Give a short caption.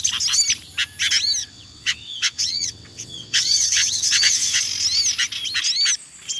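Bird-lure recording of noisy, agitated sooty-headed bulbul (kutilang) calls mixed with the chatter of small songbirds.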